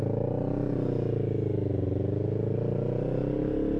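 Motorcycle engine running while riding, its pitch dipping slightly about halfway through and rising again near the end.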